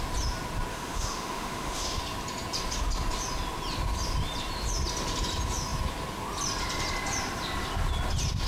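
Small wild birds chirping: many short, high chirps that slide downward, one after another, over a faint steady hum. A low rumble rises near the end.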